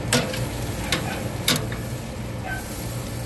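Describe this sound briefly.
Cowboy steak sizzling as it sears on a hot charcoal grill, with a few sharp pops or clicks over the steady sizzle and a low hum underneath.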